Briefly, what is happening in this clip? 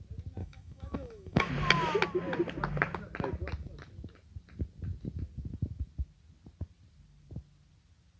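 Irregular low thumps and rumble on the microphone.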